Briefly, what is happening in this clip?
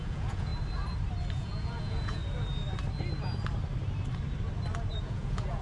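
Street traffic.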